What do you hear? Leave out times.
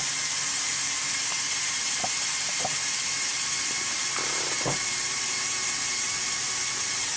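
LEGO Technic Power Functions motor running steadily, driving the plastic gear train and linear actuators that raise the crane boom, with a steady whine and scattered light clicks.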